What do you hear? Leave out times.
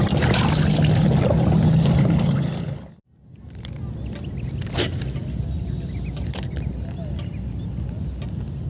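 Water pouring and trickling through a narrow ditch.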